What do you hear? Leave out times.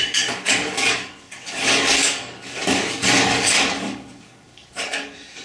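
Square metal tube frames being handled and fitted together on a steel mesh welding table: irregular metal-on-metal clanks, knocks and scrapes.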